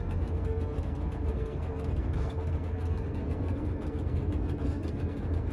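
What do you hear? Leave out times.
Electric rack railcar of the Pilatus cogwheel railway running on its steep toothed track, heard from inside the car: a steady low rumble with a constant whine from the drive.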